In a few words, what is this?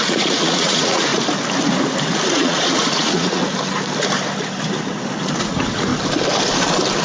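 waves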